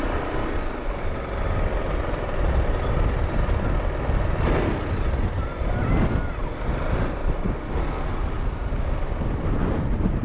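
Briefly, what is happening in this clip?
Motorcycle engine running at low speed as the bike rolls over a rough dirt track, with a steady rumble from the helmet-mounted microphone.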